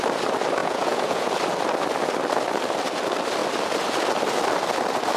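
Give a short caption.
Steady rushing wind noise on a roof-mounted camcorder's microphone as the car drives at road speed, with a crackly edge from the airflow buffeting the mic and tyre and road noise beneath it.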